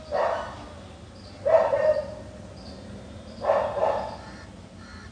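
Three loud animal calls, each about half a second long, spaced a second and a half to two seconds apart.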